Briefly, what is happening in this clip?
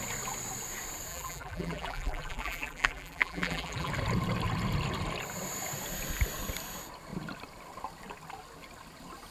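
Scuba breathing heard underwater through a camera housing: a short hiss of inhaled air through the regulator.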